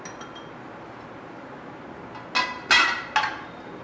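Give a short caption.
Glass mixing bowl clinking and knocking against a steel plate as dough is worked by hand in it.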